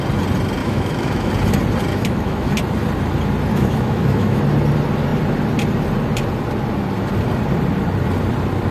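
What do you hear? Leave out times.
Steady engine and road noise inside an Isuzu Panther's cabin as it drives slowly over a broken road.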